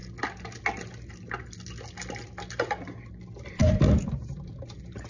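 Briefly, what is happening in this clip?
Water shaken out of a small plastic container full of beads, dribbling and splashing into a cup held under it, with a quick run of rattling taps early on and a few louder knocks.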